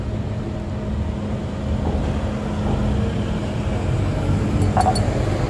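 Steady low background rumble with a faint steady hum, and a few short clicks about four and a half seconds in.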